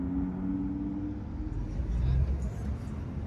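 Audi R8 Spyder's V10 engine pulling away. A steady engine note rises slightly in pitch, then fades after about a second and a half.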